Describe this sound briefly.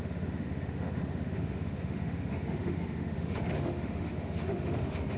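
Miniature ride-on railway train running along its track: a steady rumble from the yellow locomotive and wagons, with occasional sharp clicks and knocks, more of them in the later part.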